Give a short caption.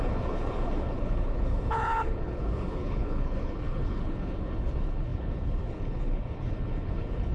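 Street traffic and wind noise heard from a moving vehicle.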